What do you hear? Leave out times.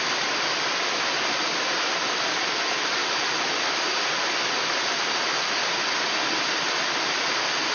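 Small waterfall cascades spilling over limestone terraces, giving a steady, even rush of water. A thin, steady high-pitched tone sits over the water.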